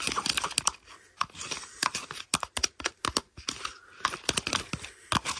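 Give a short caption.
Metal spoon stirring hand soap in a thin plastic deli container: quick, irregular clicks and scrapes of the spoon against the plastic.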